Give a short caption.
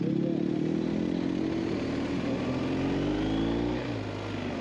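BMW GS Adventure motorcycle engine running under way.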